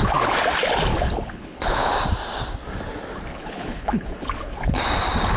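Wind buffeting the microphone beside a stream, with three bursts of hiss that start and stop abruptly.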